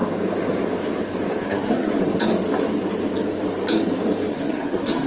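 Siemens IQ1430 front-loading washing machine tumbling a full wash load in its drum: a steady churning rumble, with a few sharp clicks, two louder ones about halfway through.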